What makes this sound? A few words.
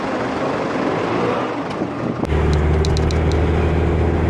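vehicle engine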